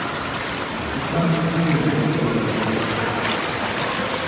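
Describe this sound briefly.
Pool water sloshing and splashing, a steady watery wash, as a monofin swimmer glides in and reaches the pool wall.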